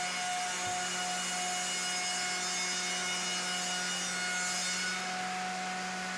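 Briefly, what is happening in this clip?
Panel sizing machine running, its electric cutter motors giving a steady whine over a hiss as a door panel feeds through on the conveyor.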